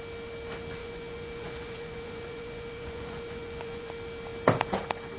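A steady faint hum, broken near the end by a quick cluster of three or four sharp knocks, with two faint ticks just before them.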